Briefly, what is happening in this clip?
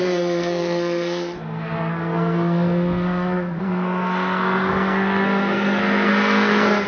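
Škoda 130 RS race car's four-cylinder engine held at high revs through the corners, its note stepping up and down several times with gear changes and throttle.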